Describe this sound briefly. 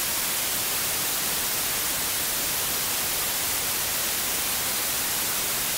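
Steady hiss of static, like white noise, even and unchanging, with most of its energy in the high frequencies.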